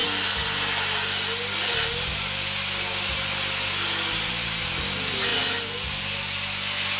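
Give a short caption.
Handheld angle grinder cutting steel plate, a continuous high whine over a rasping hiss. The motor's pitch sags and recovers several times as the disc bites into the metal.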